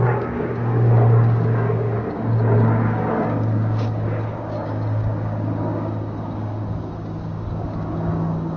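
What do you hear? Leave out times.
Twin-engine propeller firefighting aircraft flying over.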